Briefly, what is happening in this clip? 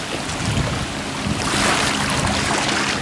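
A steady rush of water with the even, low hum of a Mercury 115 outboard motor running at low speed under it.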